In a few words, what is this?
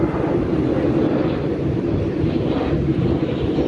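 engine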